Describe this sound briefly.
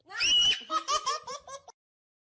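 A person laughing in quick giggles.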